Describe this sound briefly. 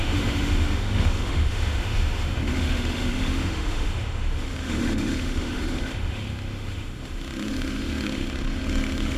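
Yamaha Raptor 250 quad's single-cylinder four-stroke engine revving hard under racing throttle, its pitch rising and falling again and again as the throttle is opened and shut.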